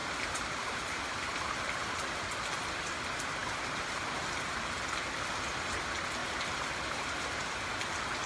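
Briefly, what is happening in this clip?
Steady rain falling, an even hiss with scattered individual drops ticking.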